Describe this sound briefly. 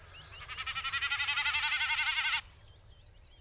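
Common snipe drumming in display flight.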